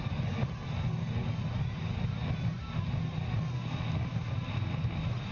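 Offshore powerboat's engines running steadily at speed, a constant low drone, with wind rushing over the microphone.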